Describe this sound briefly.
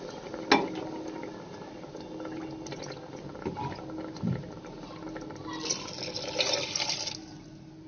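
Water just added to hot fried moong dal and green peas in a pressure cooker, bubbling and settling.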